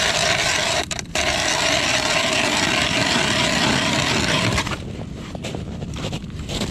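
Loud, steady scraping and grinding that stops abruptly about five seconds in, followed by quieter irregular crunches like steps in snow.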